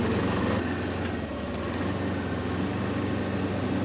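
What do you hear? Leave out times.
BRP Ski-Doo Tundra 600 ACE LT snowmobile's four-stroke twin-cylinder engine running steadily under way.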